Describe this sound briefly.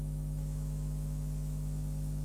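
Steady low electrical hum with a faint hiss, unchanging throughout, with no other sound: the noise of a silent film's transfer.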